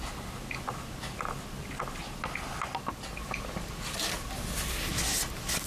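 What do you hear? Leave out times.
Small homemade wood lathe: a faint steady motor whine under scattered clicks and bursts of scraping on the spinning wooden blank.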